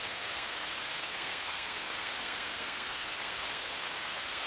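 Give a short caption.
Radio static hissing steadily over a dead channel after the station has signed off.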